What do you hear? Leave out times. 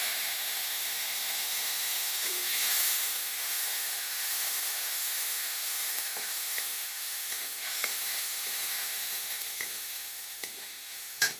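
Onions and masala frying in oil in a pan, sizzling loudly just after sauce goes in, with stirring.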